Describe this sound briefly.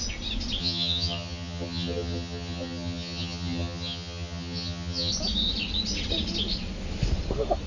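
Songbirds chirping and calling in quick, scattered bursts over a faint low outdoor rumble.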